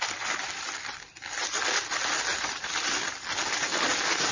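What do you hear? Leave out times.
Watch packaging being handled, with scattered clicks and taps and some low thumps.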